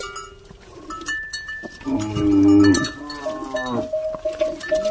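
A calf calls twice, about two seconds in, the second call falling in pitch. The bell on a water buffalo's neck clanks through it and rings on near the end.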